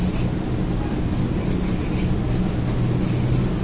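Marker pen writing on a whiteboard: faint scratchy strokes as a line of words is written.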